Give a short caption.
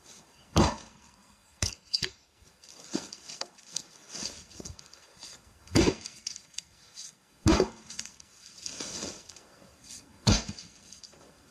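Helko Werk Tasmanian axe chopping into a log on the ground.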